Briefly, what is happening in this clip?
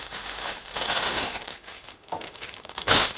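Thin white wrapping paper being crumpled and crinkled in the hands.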